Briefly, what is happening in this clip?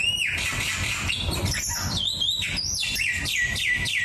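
A songbird singing: a few swooping chirps.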